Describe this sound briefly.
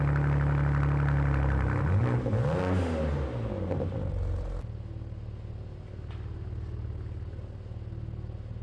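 BMW G80 M3's S58 twin-turbo straight-six idling steadily through an aftermarket exhaust with its valves closed.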